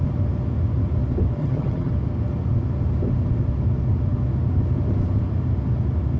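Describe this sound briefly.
Cummins ISL9 inline-six diesel of a NABI 40-SFW transit bus, heard from on board while the bus drives, with a steady whine and occasional light knocks over the engine drone.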